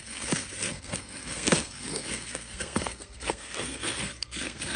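A hand brushing and pulling away dry pine needles, grass and leaf litter, a crackling rustle with irregular snaps, one sharper snap a little under two seconds in.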